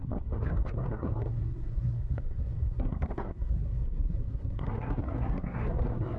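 Ducati motorcycle engine running at a steady note on the move, under heavy wind buffeting on the microphone. The wind noise drops away twice for a second or so, leaving the engine note clear and slightly higher.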